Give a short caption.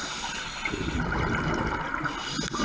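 Scuba regulator breathing underwater.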